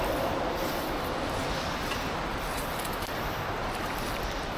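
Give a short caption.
Steady rushing noise of a flowing stream.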